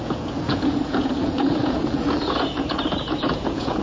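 Crunching and clicking of movement over a gravel and paved courtyard: a run of irregular small clicks over a low steady hum.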